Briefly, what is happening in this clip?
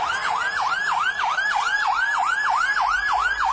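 Fire engine siren in fast yelp mode.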